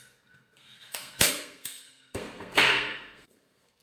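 Hand-held upholstery staple gun firing a staple into the seat's backing, a sharp clack about one and a half seconds in, with lighter clicks around it. A louder, longer rustling clatter follows a little before three seconds.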